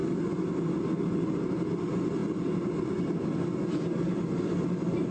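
Gas torch flame burning steadily, a continuous low rushing noise, as it heats a steel pipe clamped in a vise up to forging heat.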